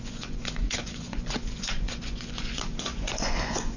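Tarot cards being shuffled and dealt by hand: a run of quick, irregular papery snaps and slaps as cards are flicked off the deck and laid down on a cloth.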